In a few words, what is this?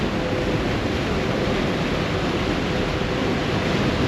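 boat wake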